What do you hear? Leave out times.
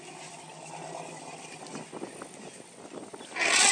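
African elephant trumpeting.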